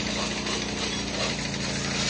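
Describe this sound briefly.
Pressure washer running: a steady hum from its pump motor under the hiss of the high-pressure water jet spraying a motorcycle.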